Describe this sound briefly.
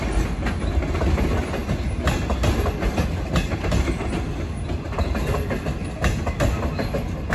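A train of green passenger coaches rolling past, its wheels clicking over rail joints and points in an irregular clickety-clack over a steady rumble.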